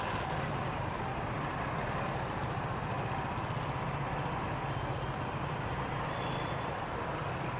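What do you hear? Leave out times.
Motorcycle engine running steadily while riding through busy traffic, with the noise of surrounding traffic.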